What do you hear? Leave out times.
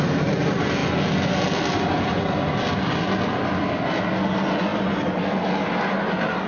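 Jet aircraft flying a display pass overhead, its engine noise loud and steady, slowly fading as it moves away.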